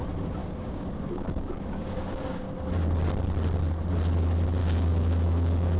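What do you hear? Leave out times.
Scania V8 diesel truck engine running steadily.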